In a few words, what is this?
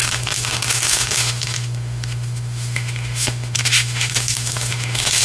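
foil wrapper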